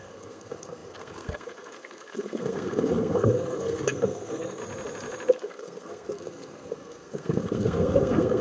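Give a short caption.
A scuba diver's regulator exhaust heard underwater.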